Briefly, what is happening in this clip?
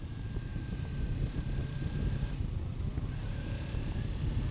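Wind rushing over a helmet-mounted microphone, with a Kawasaki Ninja 300's parallel-twin engine running under it at a steady road speed.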